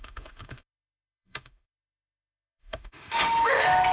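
Computer keyboard typing in a quick run of clicks, then a single click about one and a half seconds in. Near the end a doorbell chimes two tones, high then lower, among other louder sounds.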